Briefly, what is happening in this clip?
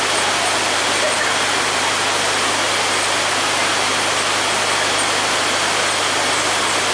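A person jumping into a swimming pool.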